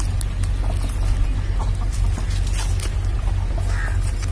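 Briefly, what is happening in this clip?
Hens clucking now and then over a steady low hum.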